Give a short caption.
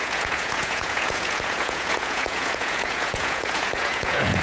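Large audience applauding, a dense steady patter of clapping.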